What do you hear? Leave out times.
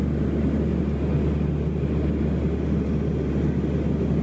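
Steady, loud cabin drone of an Embraer EMB 120 Brasilia's twin turboprop engines and propellers in flight, heard from inside the cabin by the wing: a low hum with a rushing noise over it.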